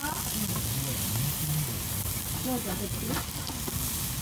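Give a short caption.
Pork belly skewers sizzling over charcoal, with a steady hiss of rendering fat and scattered sharp pops and crackles, as the skewers are turned on the grill.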